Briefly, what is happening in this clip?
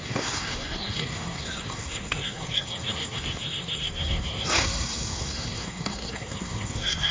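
Rural outdoor ambience: small birds chirping in short repeated phrases over a steady high-pitched insect drone, with low wind rumble on the microphone.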